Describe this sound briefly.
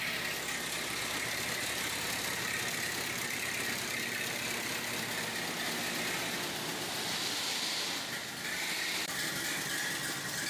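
Freshly rebuilt Buda engine of a 1918 Turner Simplicity 14-28 tractor running on its first start after the rebuild.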